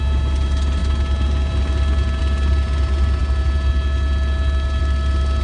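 Turbine helicopter in flight, heard from inside the cabin: a heavy, steady low rotor drone with a steady high turbine whine over it.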